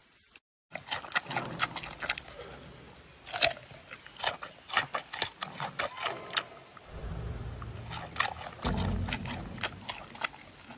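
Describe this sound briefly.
Giant panda chewing raw pumpkin: rapid wet crunches and mouth smacks.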